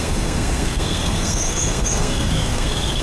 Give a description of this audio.
Soundclip capturing bordsongs, birds flying over on the edge of forest. Moisture retained by trees condensates and drips down on fallen leaves. Cold, little bit windy morning at Veporské vrchy mountain range in central Slovakia.